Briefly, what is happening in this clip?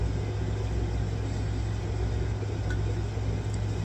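Steady low hum with a faint hiss over it, and a few faint ticks.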